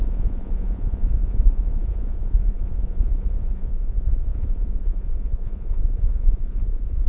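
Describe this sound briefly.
Car driving: a steady low rumble of road and engine.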